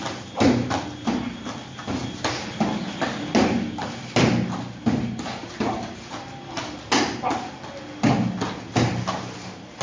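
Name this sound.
kicking pad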